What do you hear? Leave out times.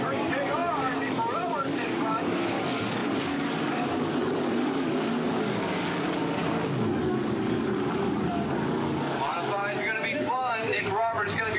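Dirt-track modified race cars running laps on the oval, their engines rising and falling in pitch as they accelerate and lift around the track.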